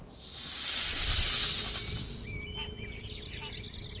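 A loud hissing whoosh swells and fades over about two seconds, then birds chirp in short repeated calls over a faint steady hum.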